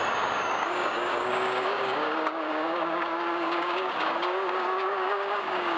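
Off-road race vehicle's engine running under way over a dirt track, heard onboard over steady road and wind noise. Its pitch steps down about two seconds in, climbs again, then drops near the end.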